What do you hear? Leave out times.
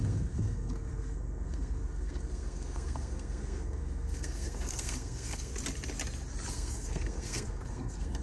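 A car's engine running, a steady low rumble.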